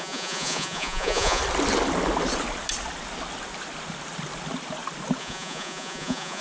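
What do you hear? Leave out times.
Shallow river running steadily over a riffle, an even rush of water.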